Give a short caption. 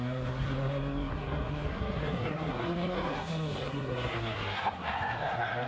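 Drift car engine revving up and down again and again as the throttle is worked, with tyres squealing as the car slides.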